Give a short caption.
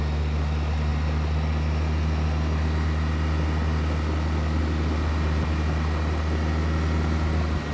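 Off-road vehicle engine running steadily while under way.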